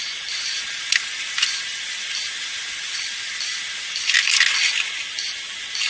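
Felt-tip marker nib scratching faintly on paper, with a sharp plastic click about a second in and a louder cluster of clicks about four and a half seconds in as one marker is swapped for another.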